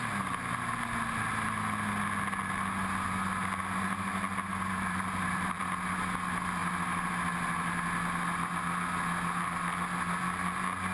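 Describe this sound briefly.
Ski-Doo 800 two-stroke snowmobile engine running under throttle on a ride.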